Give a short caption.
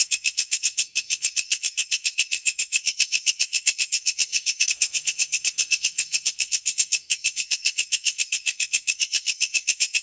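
Walang kecek, a bush cricket (katydid), calling.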